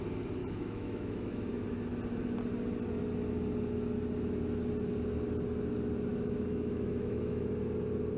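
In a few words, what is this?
grape harvester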